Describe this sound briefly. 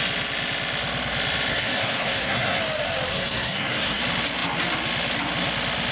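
John Deere 3520 compact tractor's three-cylinder diesel engine running with a steady low throb.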